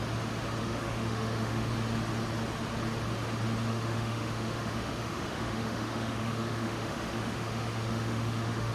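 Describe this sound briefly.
Steady low machine hum over an even rush of air noise on a New York City subway platform.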